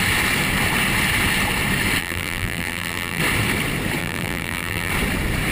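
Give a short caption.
Steady wind and sea noise around a small rubber boat on open water.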